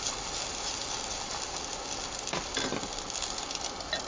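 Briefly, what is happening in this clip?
Food sizzling as it is reheated in a small camping pan on a portable gas-canister burner, with a few sharp clicks of metal on the pan.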